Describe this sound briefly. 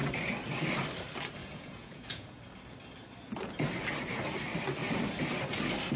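Wire grill brush scrubbing the grates of a charcoal grill with fast back-and-forth strokes, cleaning them over the hot coals before cooking. The scrubbing comes in several bouts with short pauses between them.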